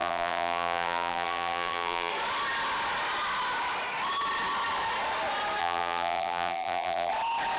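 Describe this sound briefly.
A school gym crowd shouting and cheering loudly and without a break, many voices overlapping in the hall's echo, urging on a wrestler who has his opponent down on the mat.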